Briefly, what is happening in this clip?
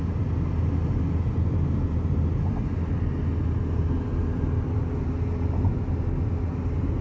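Steady low drone of a car driving at highway speed, heard from inside the cabin: tyre and engine noise.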